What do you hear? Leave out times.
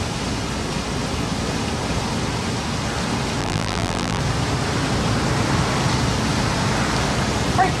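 Steady outdoor traffic noise.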